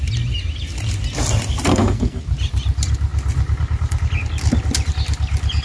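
Sonalika Baagban DI-30 RX mini tractor's diesel engine idling with a steady, evenly pulsing low rumble, with a brief louder noise about one and a half seconds in.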